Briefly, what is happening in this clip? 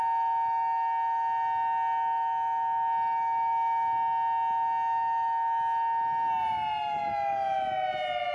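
Federal Signal Modulator 5020 outdoor warning siren sounding a loud steady two-note tone.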